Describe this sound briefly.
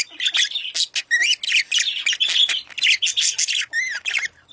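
Many caged birds chirping and squawking at once: a dense, high-pitched chatter of overlapping short calls with only brief pauses.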